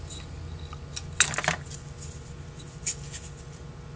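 Light clicks and taps of small parts being handled on a Holley 2280 carburetor during a float-level check: the float and a small measuring scale knocking against the metal float bowl. A cluster of clicks comes about one and a half seconds in and another click near three seconds, over a steady low hum.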